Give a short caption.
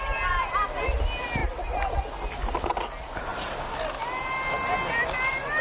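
Softball players' voices on the field and in the dugout, calling out chatter and encouragement between pitches, over an outdoor low rumble.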